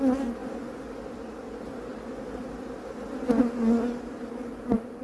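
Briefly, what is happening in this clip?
A honeybee colony buzzing steadily around an opened hive, swelling louder now and then as bees fly close.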